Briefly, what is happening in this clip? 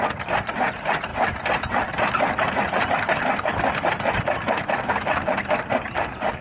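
Bull-powered gear-driven toka chaff cutter running, its gears and flywheel-driven blades making a fast, even, rhythmic clatter as green fodder is fed in and chopped.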